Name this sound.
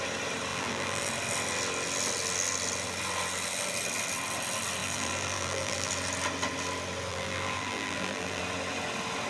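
milling machine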